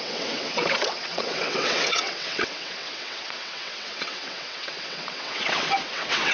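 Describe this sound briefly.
Small clicks and taps of hands working bait, scissors and tackle in a small boat, over a steady high drone and faint water sounds.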